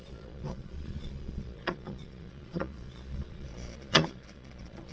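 A stainless steel clamp-on fishing rod holder knocking and clicking against a boat's ski tower tube as it is moved into position, a few sharp knocks with the loudest about four seconds in, over a low rumble of wind and water.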